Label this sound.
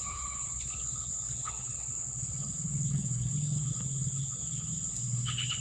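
insects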